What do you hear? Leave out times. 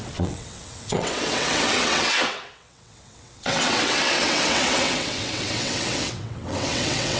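Gas torch flame burning with a steady hiss as it heats a gear held in a gear puller, to free a gear shrunk onto its shaft.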